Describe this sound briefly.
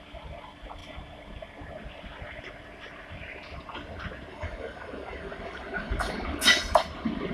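Indian Railways electric locomotive and its passenger coaches approaching on the adjacent track.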